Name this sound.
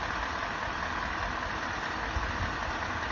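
truck engine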